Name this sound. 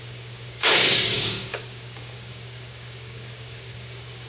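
pistol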